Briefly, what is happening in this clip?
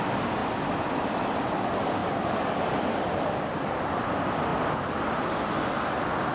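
Hino city bus's engine running close by as it pulls away from the stop and gathers speed, over steady road traffic.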